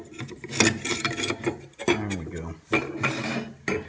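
Wooden hammer handle forced through the centre hole of a steel saw-blade axe head: wood rubbing and scraping against the steel, broken by a few sharp knocks.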